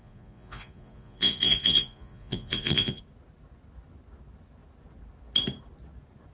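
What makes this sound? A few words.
pen nib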